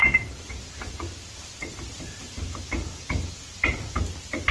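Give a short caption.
Scattered light metal clicks and knocks.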